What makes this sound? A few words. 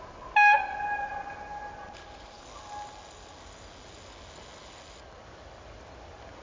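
train horn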